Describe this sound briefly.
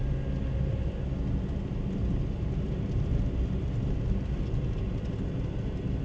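Car driving on a snow-covered road, heard from inside the cabin: a steady low rumble of engine and tyres.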